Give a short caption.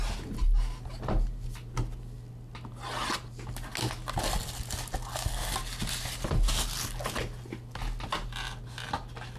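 Tearing and crinkling of wrapping, with scattered clicks and scrapes of cardboard, as a Panini Prizm Draft Picks football card box is opened by hand.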